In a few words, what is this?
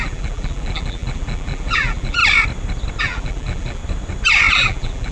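crow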